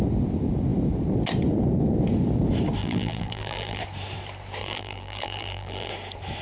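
Spring-powered Novritsch SSG10 A2 bolt-action airsoft sniper rifle firing once, a single sharp snap about one and a half seconds in, over low wind rumble on the microphone. Two quieter clicks come near the end.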